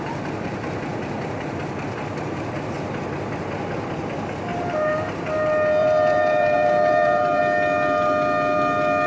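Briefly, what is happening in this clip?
Diesel locomotive and passenger train standing with a steady engine rumble.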